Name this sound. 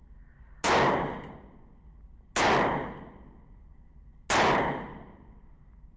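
revolver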